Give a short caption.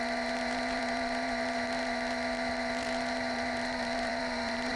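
Steady electrical hum and hiss, several fixed tones over an even noise, unchanging throughout.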